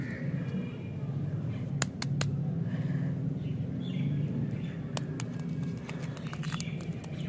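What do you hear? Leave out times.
Birds chirping over a steady low hum, with scattered sharp clicks and crinkles from plastic-wrapped lollipops being handled.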